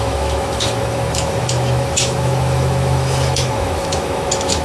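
Small clicks and ticks of ATV wiring connectors and terminals being handled, a few scattered ones, the loudest about two seconds in, over a steady hum.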